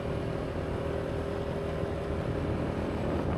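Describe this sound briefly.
A motorbike ride: the engine running under a steady rush of wind and road noise on the microphone.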